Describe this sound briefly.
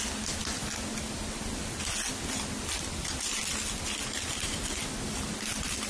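Plastic dolls being handled and set down.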